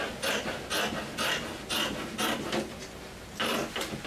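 A pair of scissors cutting through woven upholstery fabric: a steady run of short snips, about two a second, with a couple of closer-spaced snips near the end.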